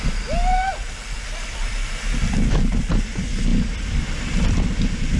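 Mountain bike running down a rough dirt trail: wind buffeting the camera microphone over the steady rumble of tyres and rattling bike. There is a brief squeal about half a second in and a couple of sharp knocks about two and a half seconds in.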